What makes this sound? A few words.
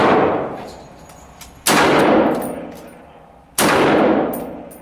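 rifle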